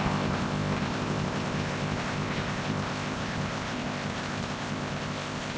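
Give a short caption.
Close-range fireworks.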